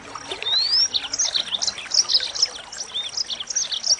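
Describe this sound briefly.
A small songbird singing in repeated bursts of rapid, high chirps and trills, about eight in all, with a couple of quick rising whistles among them. Underneath runs a steady hiss of trickling water and a thin steady high tone.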